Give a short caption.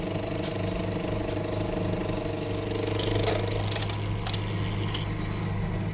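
Steady mechanical running sound, a low hum with a fast rattle.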